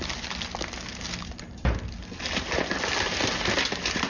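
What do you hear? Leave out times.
Plastic bags and grain packets crinkling and rustling in irregular bursts as they are handled and unpacked.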